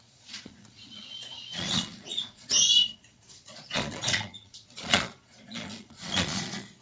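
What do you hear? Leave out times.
Canaries in a breeding cage giving short, irregular chirps, mixed with brief rustling noises.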